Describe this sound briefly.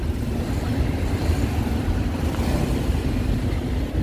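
Steady street traffic: a low rumble of the engines of passing cars, motorbikes and tuk-tuks.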